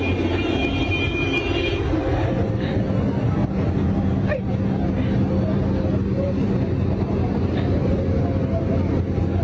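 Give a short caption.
An engine running steadily.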